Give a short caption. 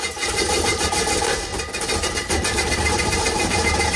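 Ceiling fan running at speed: a steady motor hum and blade whir, with a few sharp knocks scattered through.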